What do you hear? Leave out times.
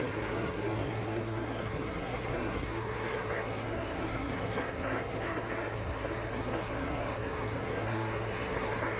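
Cab sound of the X-class diesel-electric locomotive X31 running along the track.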